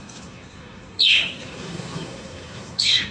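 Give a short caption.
A flock of budgerigars chirping and chattering in many short high calls.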